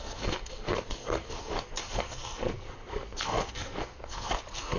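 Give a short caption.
Shaved ice packed into balls being bitten and chewed: a dense, irregular run of crisp crunches and crackles as the ice breaks between the teeth.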